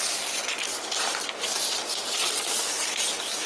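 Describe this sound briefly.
A sheet of origami paper being handled and folded by hand.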